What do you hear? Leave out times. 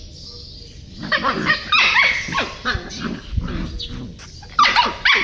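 Puppies yelping and yipping as they tussle, in short clusters of high-pitched calls that bend in pitch.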